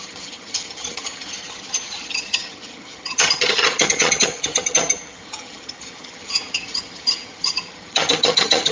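Metal spoon scraping and tapping coddled egg out of a ceramic bowl into another bowl, in quick runs of rapid scraping clicks. The runs are loudest about three and a half seconds in and again in the last second and a half.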